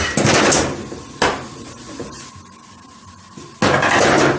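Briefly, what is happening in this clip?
Frosted-glass sliding door rattling in its track as a cat paws at it, trying to open it.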